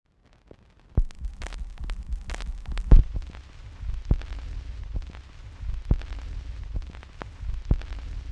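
Crackling hiss with scattered sharp pops over a low hum, starting about a second in; the loudest pop comes about three seconds in.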